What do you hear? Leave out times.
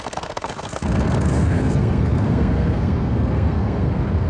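Saturn V rocket staging heard from inside the crew cabin, as dramatised for film.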